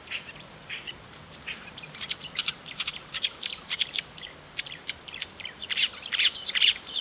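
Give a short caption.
Marsh warbler singing.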